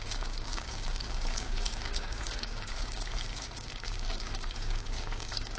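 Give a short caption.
Apple jam simmering in a pot: the thick sugar syrup bubbles with many small, irregular pops and crackles, over a low steady hum.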